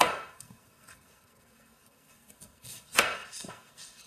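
A chef's knife chopping down through raw peeled pumpkin and striking the cutting board: two sharp chops about three seconds apart, with a few lighter knocks of the blade around the second.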